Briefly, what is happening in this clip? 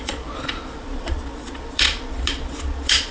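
Scattered light clicks and taps of a small screwdriver working screws out of a stripped-down Umarex HDX 68 pump-action CO2 launcher, with the gun's parts being handled.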